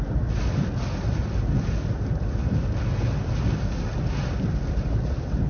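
Hurricane Ian's eyewall wind and driving rain buffeting a moving vehicle, a steady low rumble with rain hissing against the windshield that grows stronger about half a second in.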